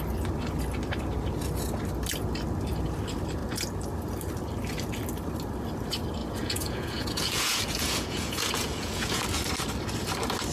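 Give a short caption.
Chewing a fried, breaded fish sandwich with small crisp crunches of the crust, over a steady low hum.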